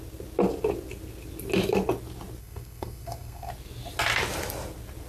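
Hard plastic clicks and knocks of a twist-lock port cap being handled and fitted against the plastic housing of an ECOXGEAR EcoBoulder Plus+ speaker, with a short rubbing scrape about four seconds in.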